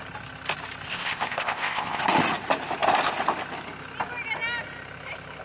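Cat 246B skid-steer loader's diesel engine running steadily while the wooden lean-to frame it carries creaks, knocks and cracks. The wood noise is loudest from about one and a half to three seconds in.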